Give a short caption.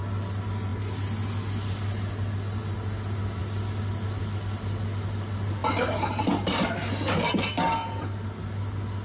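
Beef fillet sizzling as it sears in a hot frying pan over the steady hum of a kitchen extractor fan.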